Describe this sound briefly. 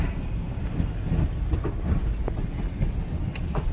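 ICF passenger coaches of an Indian Railways express rolling past close by: a steady low rumble of wheels on rail, broken by scattered clicks and knocks as the wheels cross the rail joints.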